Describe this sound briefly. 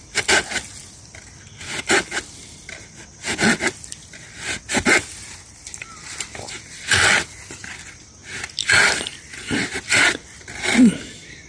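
Hand saw cutting into a green moringa stem.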